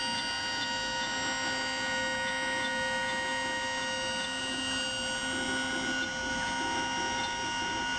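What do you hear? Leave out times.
CNC router spindle running at a steady speed with a constant whine while its ball-nose bit carves walnut, the cut adding a fine rasp.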